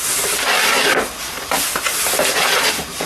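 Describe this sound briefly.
A long thin rolling pin (oklava) rolling dough out on a floured wooden board.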